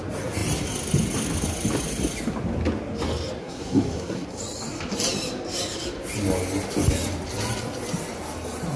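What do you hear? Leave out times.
Small robot's electric drive motors whining in short high-pitched bursts as it drives and turns across the arena floor.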